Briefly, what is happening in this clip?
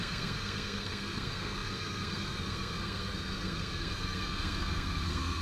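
UAZ off-roader's engine running under load as it crawls through a deep, muddy rut.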